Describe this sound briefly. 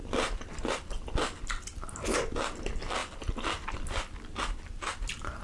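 Close-miked chewing of rice and chicken stew eaten by hand, with many short, sharp, wet mouth clicks at irregular intervals.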